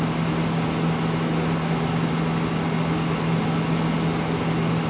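Steady low hum over a faint even hiss: the room tone of a small room, with no speech.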